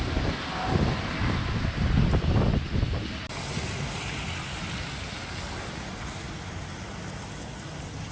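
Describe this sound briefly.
Wind buffeting the microphone in a low, uneven rumble, with road traffic passing.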